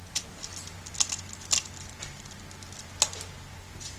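Scattered sharp clicks and taps of a screwdriver and small metal parts against an opened laptop's heatsink and chassis, four or five in all, over a steady low hum.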